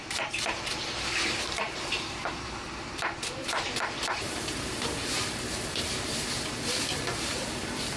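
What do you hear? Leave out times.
Kitchen knife chopping an onion on a wooden cutting board.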